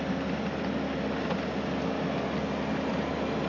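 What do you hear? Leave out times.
Kubota SVL65-2 compact track loader's diesel engine running steadily while it grades gravel.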